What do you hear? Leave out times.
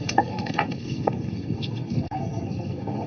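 Solid-wood stool top and frame knocking together as the top is handled and fitted onto the frame: scattered light wooden taps and clicks.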